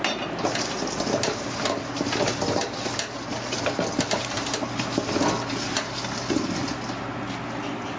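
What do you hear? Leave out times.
Kitchen prep clatter: scattered clinks and knocks of a knife on a wooden cutting board and potato wedges being handled in stainless steel bowls and pans, over a steady low hum.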